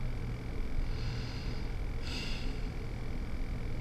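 A woman's two soft breaths, about one and two seconds in, over a steady low hum.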